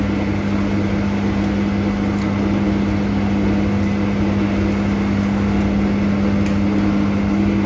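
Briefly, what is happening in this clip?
Steady motor hum of a CATLINK self-cleaning litter box as its globe-shaped drum slowly rotates.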